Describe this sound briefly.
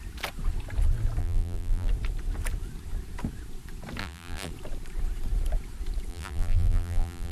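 Low wind rumble on the microphone with irregular knocks and clicks from a small wooden outrigger canoe and its fishing tackle, with no engine running.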